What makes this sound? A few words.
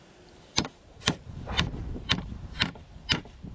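hammer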